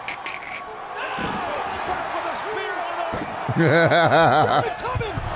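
A man laughing heartily, a quick run of repeated "ha" bursts in the second half. Near the start there are a few short sharp thuds over a low background, the sound of the wrestling video playing.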